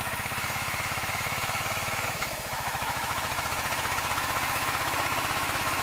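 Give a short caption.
Royal Enfield Hunter 350's single-cylinder engine running steadily and faintly at riding speed.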